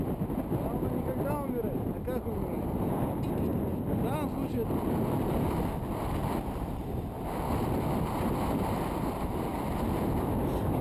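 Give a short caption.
Wind buffeting a chest-mounted action camera's microphone high on an exposed chimney top: a loud, steady low rumble, with faint voices under it.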